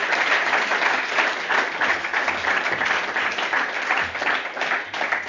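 Audience applauding: steady, dense clapping that thins out near the end.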